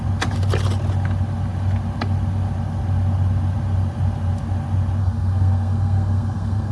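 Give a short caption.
A steady low hum.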